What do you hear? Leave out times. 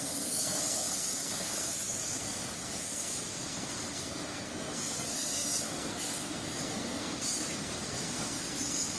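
Freight train of autorack cars rolling past at a grade crossing: a steady rumble and rattle of steel wheels on rail, with high-pitched wheel squeal coming and going above it.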